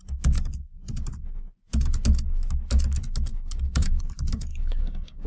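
Typing on a computer keyboard: a few scattered keystrokes, a short pause about one and a half seconds in, then a quick run of keystrokes.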